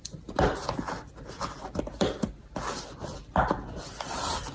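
Cardboard box being handled and opened: faint rubbing and scraping of cardboard and packing, with a few sharp knocks about a second or more apart.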